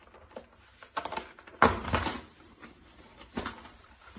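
Toilet paper rustling in a few irregular bursts as a cat paws and pulls sheets off the roll. The loudest stretch comes about two seconds in.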